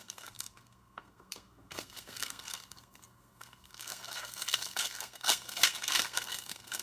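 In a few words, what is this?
trading cards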